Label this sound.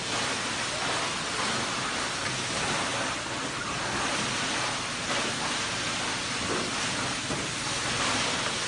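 plastic crusher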